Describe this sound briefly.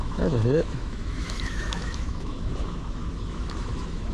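Steady low rumble of wind buffeting the microphone outdoors.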